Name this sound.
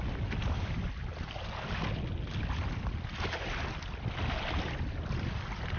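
kayak paddle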